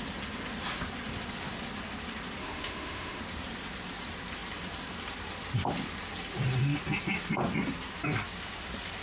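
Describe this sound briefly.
Chicken and vegetables sizzling faintly and steadily in a frying pan.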